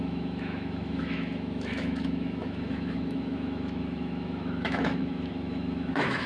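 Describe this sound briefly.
Fingers and a knife blade scratching and picking at packing tape on a cardboard parcel.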